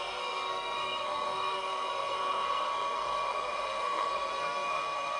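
USB-powered mini handheld vacuum cleaner running at full speed just after being switched on: a steady high whine over the rush of air as its crevice nozzle sucks up small paper scraps.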